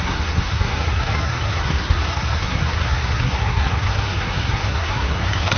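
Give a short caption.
Ferguson TE20 tractor engine running steadily under load as it pulls a mounted plough through the field, a low, even engine note throughout.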